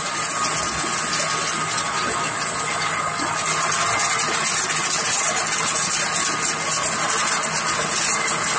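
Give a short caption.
Domestic monoblock water pump running steadily with a thin whine, primed and delivering water that pours from its hose and splashes into a bucket.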